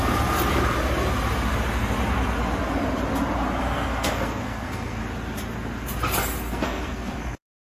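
Outdoor city ambience with a steady low rumble and a few faint clicks, cutting off abruptly to silence near the end.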